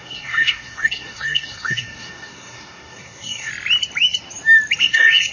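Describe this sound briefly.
Bokmakierie singing.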